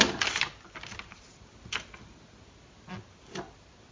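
Paper rustling as a folded instruction sheet is smoothed flat by hand on a table, dying away within the first second, followed by a few faint taps.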